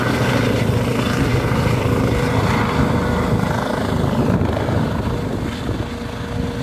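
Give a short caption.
Light helicopter with a ducted-fan (Fenestron) tail lifting off and climbing away.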